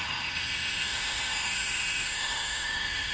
投64號線, 華龍巷魚池鄉 - Cicadas cry
In the woods, Cicadas cry, Bird sounds
Zoom H2n MS+XY
Puli Township, 華龍巷164號